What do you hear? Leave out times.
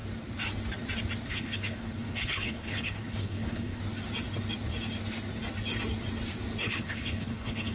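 Faber-Castell Ondoro fountain pen's medium steel nib writing on a Rhodia paper pad: faint scratches of short, irregular pen strokes as words are written out by hand.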